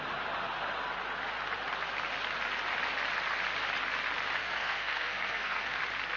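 Audience applauding, swelling to its fullest around the middle and starting to die away near the end.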